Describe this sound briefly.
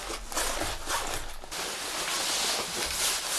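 Close handling and packing noises: fabric bag and gear rustling.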